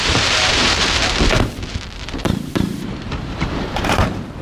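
Aerial fireworks display: a steady hiss for about the first second and a half, then five sharp shell bursts going off in quick succession, two of them close together near the end.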